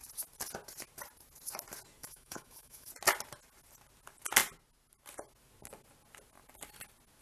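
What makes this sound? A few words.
playing cards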